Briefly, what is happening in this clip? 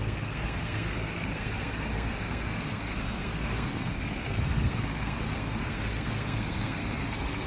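Fountain water splashing steadily, with a low hum underneath and a few brief low thumps.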